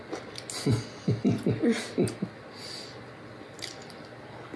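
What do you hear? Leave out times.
A person biting and chewing a crunchy sour dill pickle.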